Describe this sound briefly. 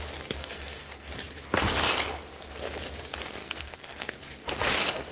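Reformed gym chalk crushed by hand in a bowl: handfuls of pressed chalk powder squeezed and crumbled.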